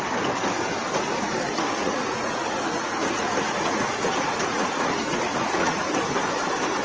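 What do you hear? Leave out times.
Steady rushing of a fast river running over rocks.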